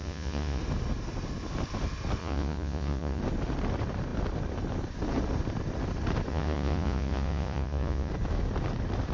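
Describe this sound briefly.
Steady wind buffeting on the microphone of a moving KTM 390 Adventure motorcycle, with the bike running underneath as it rides along at an even pace.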